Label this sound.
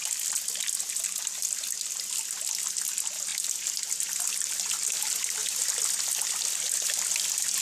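trickling water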